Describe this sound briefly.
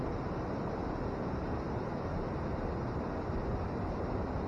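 River water pouring over a weir and churning in the pool below: a steady roar of rushing water that does not change.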